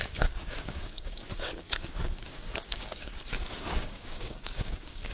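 Close-miked eating of red-braised beef bone marrow: wet chewing and smacking mouth sounds in irregular clicks and soft thumps.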